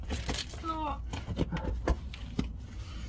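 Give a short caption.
Scuffing and scraping of clothing and shoes against rock as a person squeezes through a tight rock crevice.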